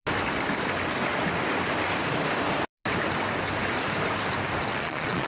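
Steady outdoor background noise, an even rush with no distinct events, starting a moment in. It breaks off in a brief dead-silent gap about two and a half seconds in, where two shots are cut together.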